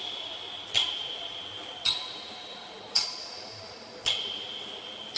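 Water dripping into a concrete cistern, one drop about every second, each a sharp plink with a short ringing tone whose pitch changes from drop to drop.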